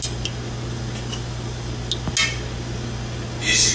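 A utensil stirring melted wax in a metal pot, knocking against the pot's side with a light clink near the start and a sharper one about two and a third seconds in, then a soft scrape near the end. A steady low hum runs underneath.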